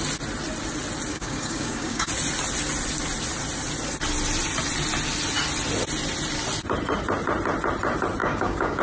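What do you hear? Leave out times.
Shrimp, garlic and onion sizzling in butter in a frying pan.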